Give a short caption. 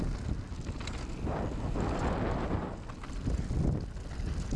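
Mountain bike descending a dirt and gravel trail: wind buffeting the microphone over tyre rumble on the loose surface, with many small clicks and rattles from the bike over bumps.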